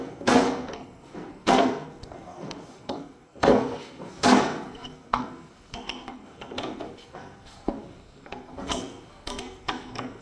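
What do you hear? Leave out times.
Irregular metal clanks and clinks of a wrench working a bolt and knocking against the steel parts of a Meyer pecan cracker being taken apart. The sharp knocks ring briefly.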